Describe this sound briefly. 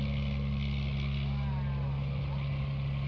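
Diesel engine of a sand-laden steel cargo boat running steadily under heavy load, a deep drone with several engine tones held throughout, the boat pushing against strong current through a sluice gate.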